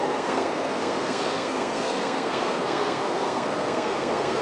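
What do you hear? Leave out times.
Industrial omelette dicer and its conveyor belts running, a steady, even machine noise.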